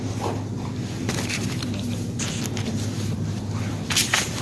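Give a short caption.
Cloth face mask being handled and adjusted right at the phone's microphone.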